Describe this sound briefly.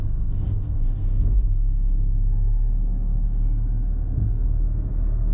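A four-wheel drive's engine running under load, heard from inside the cab, as the bogged vehicle is winched forward, with a steady whine over the rumble.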